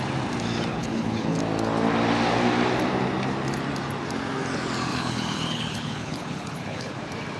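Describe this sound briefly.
Road traffic.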